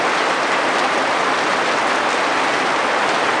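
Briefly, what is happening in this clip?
Steady rain falling on a sago-palm leaf thatch roof: an even patter of drops, with a single sharper tick late on.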